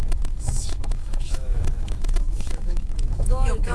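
In-cabin road noise of a car driving down a rough dirt track: a steady low rumble with many small knocks and rattles from the wheels and suspension on the uneven ground. A man starts speaking near the end.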